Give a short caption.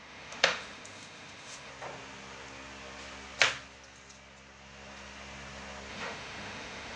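Kitchen knife slicing garlic cloves on a plastic cutting board.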